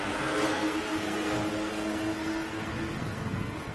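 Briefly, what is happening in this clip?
City street traffic noise heard while cycling, a steady wash of road noise.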